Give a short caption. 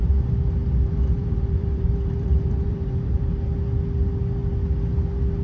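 Airbus A319 airliner with its jet engines running steadily at low power, a constant hum over a low rumble with no build-up to takeoff thrust.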